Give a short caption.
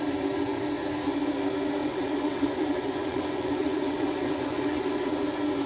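Steady mechanical hum with two low droning tones, unchanging throughout.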